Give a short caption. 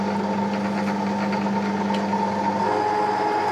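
Centre lathe running under power while taking a 20 thou-deep straight plunge thread-cutting pass on the cross slide.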